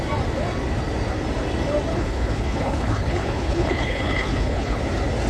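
WAG-12B electric freight locomotive and its goods train approaching slowly, a steady low rumble from the wheels on the rails.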